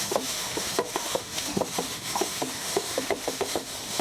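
Plastic-gloved hand mixing and squeezing grated potato and chopped herbs in a ceramic bowl. A steady rustle runs throughout, with many short, quick sharp sounds as the mixture is worked against the bowl.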